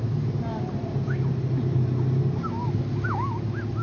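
Small boat's outboard motor running steadily, a low, even hum.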